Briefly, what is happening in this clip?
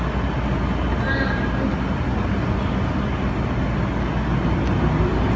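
Steady room tone of a hall with a low hum.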